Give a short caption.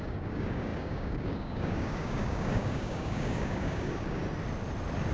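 Airflow rushing over the microphone of a camera mounted on a model aircraft in flight, a steady loud roar that swells and eases as the plane banks, with a faint high whine rising and falling.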